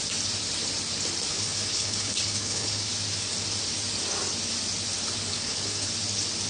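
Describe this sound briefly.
Hamburger patties frying in a skillet, sizzling steadily over a low steady hum. A few sharp knocks and clinks of kitchenware come through it, several in pairs.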